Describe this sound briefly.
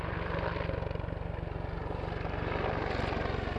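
Apache attack helicopter flying past.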